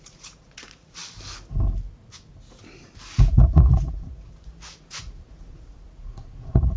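Handling noise from a camera being picked up and turned around: rustling and clicks, with dull thumps about one and a half seconds in, around three seconds in (the loudest), and again near the end.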